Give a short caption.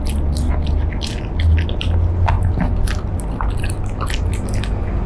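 A Shiba Inu chewing dried chicken jerky, with many irregular crunches and bites.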